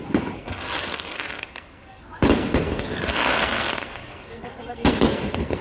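Aerial fireworks going off: a sharp bang at the start, then a pair of loud bangs about two and a half seconds in and another pair just after five seconds, each followed by a noisy haze. People's voices carry on underneath.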